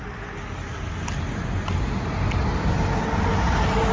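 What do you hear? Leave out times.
A road vehicle passing by.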